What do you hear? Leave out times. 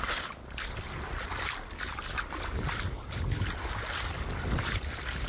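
Wind buffeting the microphone with a low, fluctuating rumble, over the rushing wash of sea surf.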